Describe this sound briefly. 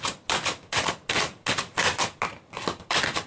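Tarot cards being shuffled by hand.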